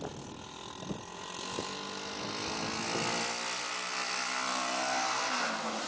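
Honda three-wheeler's single-cylinder engine revving, growing louder as it nears and shifting pitch, then splashing through shallow water with a hiss of spray in the later seconds.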